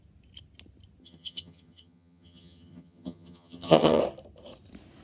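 Small clicks and taps of toy cars being handled, then a louder, brief scuffing noise about three and a half seconds in.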